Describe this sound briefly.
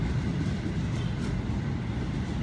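JR 205 series electric commuter train running past along the platform, a steady rumble of wheels and motors that slowly fades as the last cars go by.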